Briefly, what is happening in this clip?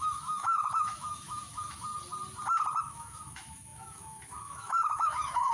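Zebra dove (perkutut) cooing.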